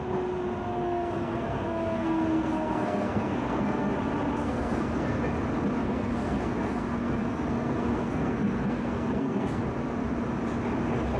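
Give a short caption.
Tokyo Metro 05N-series electric train heard from inside the car: a steady rumble of wheels on rail under a whine from the traction motors and inverter. The whine slides slowly down in pitch as the train brakes on its approach to the next station.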